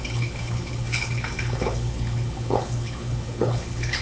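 A few light clinks and taps of a metal fork against a metal sheet pan, with soft chewing of a last bite, over a steady low hum.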